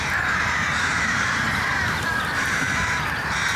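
Many birds calling at once, a steady chorus of overlapping cries.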